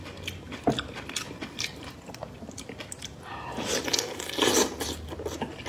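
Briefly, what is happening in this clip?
Close-miked mukbang eating sounds: chewing and biting of noodles and braised meat, with wet mouth smacks and short clicks coming in irregular clusters.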